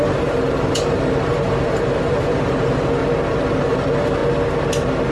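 Steady mechanical hum, like a fan or ventilation unit running, with two faint ticks about four seconds apart.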